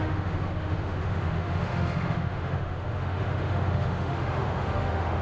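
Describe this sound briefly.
Claas Jaguar forage harvester chopping maize and blowing it into a trailer pulled by a John Deere 7R tractor: a loud, steady drone of engines and the chopper, with a thin high whine over it.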